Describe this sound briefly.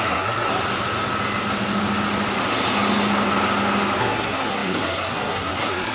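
Distant diesel locomotives of an approaching freight train.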